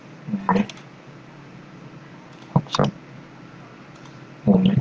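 Computer mouse clicks in three short clusters: about half a second in, at about three seconds, and near the end.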